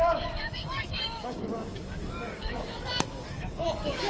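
Footballers shouting short calls to each other across the pitch, with one sharp thud of a football being kicked about three seconds in.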